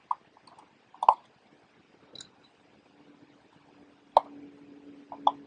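A handful of small, sharp clicks and taps, about six spread over several seconds, from a precision screwdriver and tweezers working the small metal parts inside a partly dismantled Canon AF35M II film camera.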